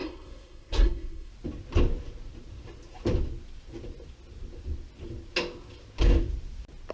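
Knocks and rattles as a built-in dishwasher is handled, about six separate thumps over several seconds, ending with the loudest thud a little after six seconds as its door is shut.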